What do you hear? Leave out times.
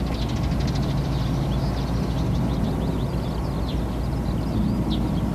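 Small birds chirping.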